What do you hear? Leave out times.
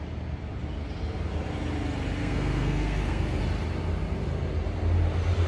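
A motor vehicle passing by.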